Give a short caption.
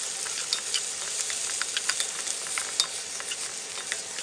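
Oil heating in a non-stick wok starts to crackle and spit.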